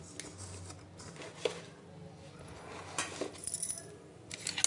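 Glass pickle jar and steel bowl being handled on a counter: a scatter of light clinks and knocks, with a quick cluster about three seconds in and a few more past five.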